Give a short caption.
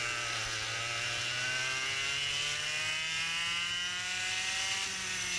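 Racing kart engine heard from on board at full racing pace, its pitch climbing as it accelerates along the straights and dropping as it slows for the corners, again and again, with a steady hiss of wind over it. A few sharp knocks come late on.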